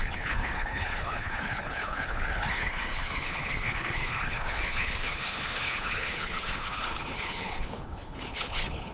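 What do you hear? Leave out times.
Redcat Gen9 1/10-scale electric RC trail truck crawling over dry dirt and grass: its motor and gears whine, the pitch rising and falling with the throttle.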